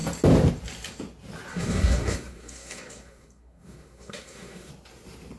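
A single loud thump about half a second in, then rustling of a cloth dust bag and tissue paper as the bag is lifted out of a cardboard box, followed by faint handling sounds as its drawstring is worked.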